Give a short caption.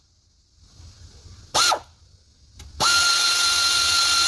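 A small cordless power tool's motor runs under the car, spinning bolts out during a water pump removal. It gives a steady high whine that winds up at each start and down at each stop.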